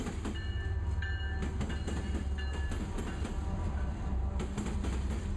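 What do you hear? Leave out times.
Grade-crossing warning bell ringing over the rumble of a Union Pacific freight train led by GE diesel locomotives as it approaches and runs through the crossing.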